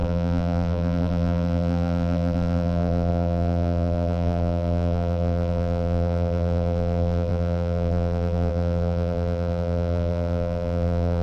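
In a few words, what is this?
V8 engine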